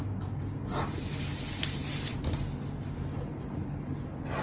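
Soft rustling and rubbing of paper pattern pieces and a plastic ruler being shifted and lined up on a table, with a pen touching the paper, over a steady low room hum.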